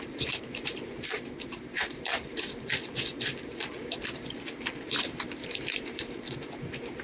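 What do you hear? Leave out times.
Close-miked eating of chicken liver and gizzard curry with rice, green chilli and onion.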